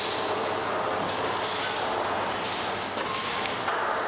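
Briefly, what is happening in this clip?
Bowling alley din: balls rolling down the wooden lanes in a steady rumble, with a few sharp knocks of balls and pins.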